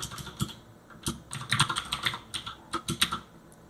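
Computer keyboard typing, faint: runs of quick keystrokes with short pauses between them as a word is typed out.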